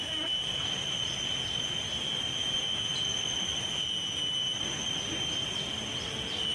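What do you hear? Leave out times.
Steady high-pitched insect chorus.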